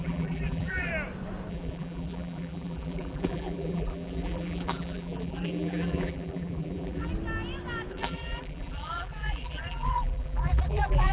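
Players and spectators calling out across a softball field, their voices carrying from a distance, with three sharp smacks of the softball, the loudest about four and a half seconds in.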